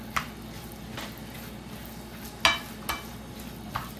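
A spoon putting mayonnaise into a mixing bowl: a few light, scattered clinks and taps of the spoon against the dish, the clearest about two-thirds of the way through.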